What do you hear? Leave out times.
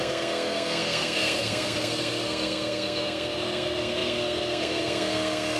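Ford Super Duty pickup's diesel engine held at high revs against the pulling sled.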